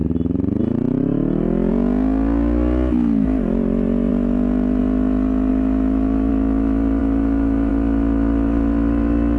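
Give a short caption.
Sport motorcycle engine pulling away and accelerating through the gears.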